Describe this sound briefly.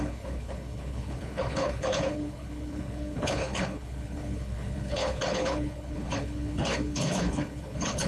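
9-ton Sany SY95 tracked excavator running steadily while its hydraulic boom, arm and bucket are worked.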